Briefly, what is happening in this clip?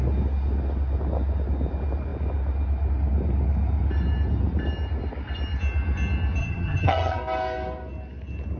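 Diesel-electric freight locomotive moving slowly.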